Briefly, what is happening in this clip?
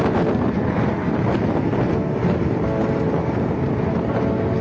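Wind buffeting the microphone over the steady running noise of a moving road vehicle, filmed through an open side window.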